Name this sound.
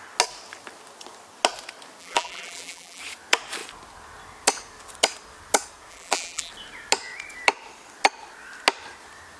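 axe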